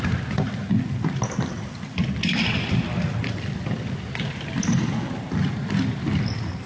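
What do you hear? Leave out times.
Irregular thuds of a football being kicked and bouncing, mixed with players' running footsteps on a sports hall floor, echoing in the large hall.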